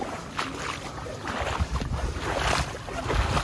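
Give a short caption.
Footsteps sloshing through shallow floodwater at a steady walking pace, with wind buffeting the microphone.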